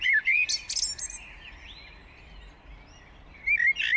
05:00 Brno, Lužánky - early spring morning, park ambience
(remote microphone: AOM5024HDR | RasPi2 /w IQAudio Codec+)